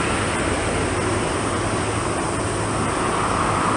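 McDonnell Douglas MD-11 freighter's jet engines running at taxi power: a steady hiss and rumble with no distinct tones.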